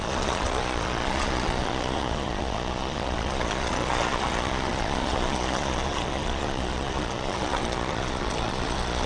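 Fast, turbulent water rushing out below a dam spillway, a steady noise with no breaks, with wind buffeting the microphone.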